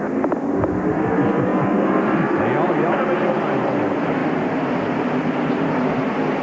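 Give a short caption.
A field of NASCAR Winston Cup stock cars with V8 engines at full throttle on a restart, many engines running together, their pitch rising and falling as the cars go by.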